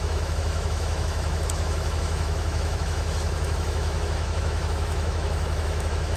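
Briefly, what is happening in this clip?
A large engine running steadily at one constant speed: a deep, even drone with no revving.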